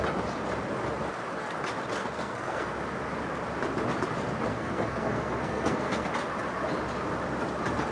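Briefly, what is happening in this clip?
A 15-inch gauge miniature train heard from its open carriage: a steady rumble as it runs.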